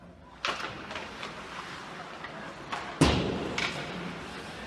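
Ice hockey play: a run of sharp knocks and thuds from puck, sticks and boards. The loudest is a heavy slam about three seconds in, with another knock just after it.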